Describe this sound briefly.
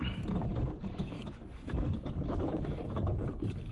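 Handling noise from a plastic kayak being shifted on a car's roof-rack bar.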